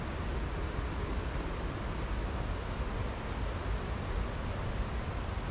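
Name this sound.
waterfall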